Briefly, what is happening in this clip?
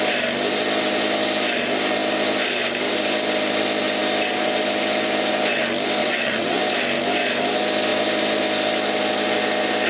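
Small engine driving a forage chopper, running steadily at high speed while green fodder is fed in and chopped.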